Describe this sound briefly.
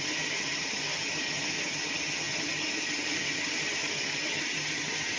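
Sawmill band saw running steadily with a high, continuous whine.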